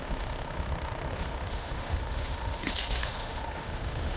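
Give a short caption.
Bicycle riding along a concrete path: a steady low rumble of tyre and wind noise, with a few sharp clicks and rattles from the bike now and then.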